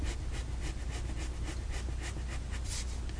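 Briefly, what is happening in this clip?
Crayola colored pencil shading on bright white cardstock.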